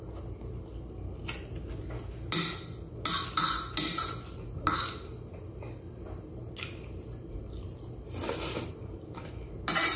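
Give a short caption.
A metal spoon clinking and scraping against a plate as food is scooped up, in scattered bunches of sharp clinks, over a steady low hum.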